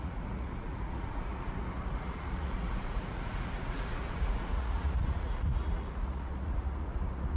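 A passing motor vehicle: a steady rushing noise that swells around the middle and fades, with a few low thumps near the end.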